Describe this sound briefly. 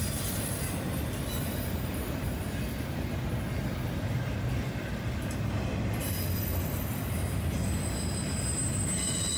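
Double-stack container cars rolling past on a curve. A steady low rumble of wheels on rail runs underneath high-pitched wheel squeal that comes and goes several times as the wheel flanges grind around the curve.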